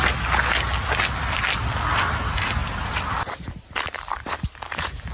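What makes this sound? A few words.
footsteps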